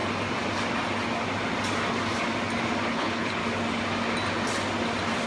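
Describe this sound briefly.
Compost fertilizer granulating machinery running steadily: a dense, even mechanical din with a low hum and a steady tone, and a few faint ticks scattered through it.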